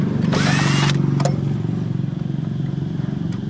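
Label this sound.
cordless drill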